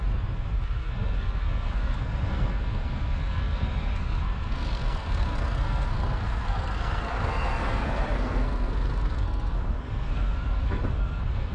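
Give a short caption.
Steady low rumble of wind and road noise on a moving action camera's microphone. A faint high whine comes and goes, rising slowly in pitch.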